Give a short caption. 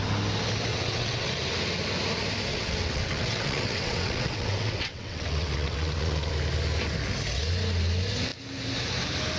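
1975 Ford Louisville (L-series) tanker truck's engine running as the truck drives up close and pulls away, its engine note rising and falling several times with the throttle.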